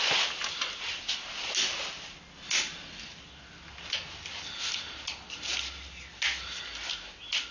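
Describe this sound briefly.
Scattered sharp metallic clicks and clinks of hand tools as a torque wrench is worked on the crankshaft accessory pulley bolt, with softer handling rustles in between.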